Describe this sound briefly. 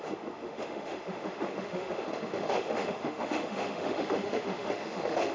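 Passenger coaches of a steam-hauled train rolling past close by, a steady rumble of wheels on rails with irregular sharp clicks as the wheels cross rail joints.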